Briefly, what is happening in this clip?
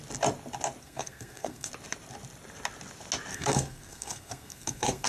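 Irregular plastic clicks and knocks of a 24-pin ATX power connector being handled and pressed home in a motherboard's socket.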